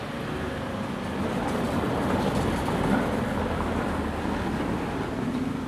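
Steady rumble of road traffic that grows a little louder in the middle and then eases off.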